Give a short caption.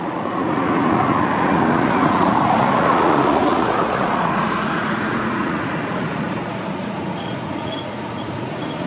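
Road traffic: vehicles passing close by.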